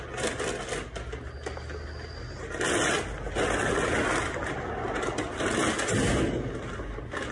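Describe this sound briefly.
Irregular knocks and thumps with short stretches of rustling or scraping, over a steady low hum.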